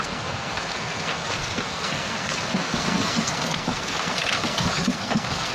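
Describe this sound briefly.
Rushing mountain stream, a steady even rush of water.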